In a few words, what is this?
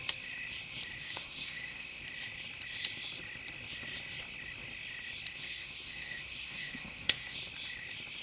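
insect chirping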